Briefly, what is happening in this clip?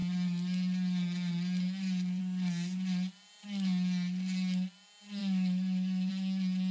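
Handheld rotary tool whining as its bit carves deadwood (a shari) into a shimpaku juniper bonsai trunk.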